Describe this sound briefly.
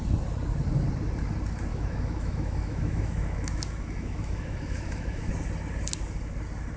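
Low, continuous rumble of a night thunderstorm at an even level.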